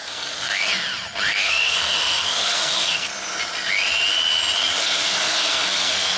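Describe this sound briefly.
Workzone angle grinder with a wire wheel brush scouring a steel brake caliper carrier. The motor's whine drops in pitch each time the wheel is pressed onto the metal and climbs back as it frees up, several times over.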